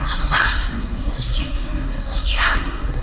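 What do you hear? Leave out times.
Wild birdsong: sharp whistled notes falling steeply in pitch and quick chirps.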